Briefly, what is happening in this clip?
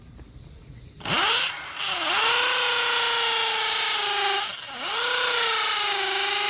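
Ryu RID13-1RE 600 W corded impact drill running in hammer mode at a middle speed setting, driving a 6 mm bit into broken concrete wall rubble.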